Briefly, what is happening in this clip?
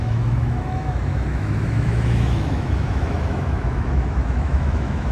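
Road traffic: cars driving past, engines rising in pitch as they accelerate.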